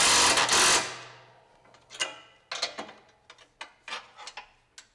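A power tool runs for about a second, then spins down and fades. After it come a string of light metal clicks and taps as the bracket and its bolts are handled.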